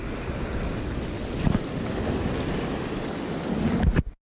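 Sea swell washing against coastal rocks, a steady surf rush with wind on the microphone. Near the end the sound cuts out for a moment, then a short sharp swish.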